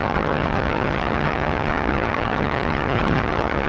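An audience applauding, a steady, even clatter of many hands clapping.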